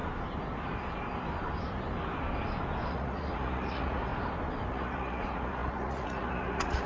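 Outdoor garden ambience: a steady low background hum with faint, short bird chirps now and then, and a few sharp clicks about six and a half seconds in.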